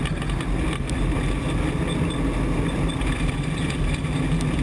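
Race truck's engine running steadily at speed on a dirt oval, heard from inside the cab.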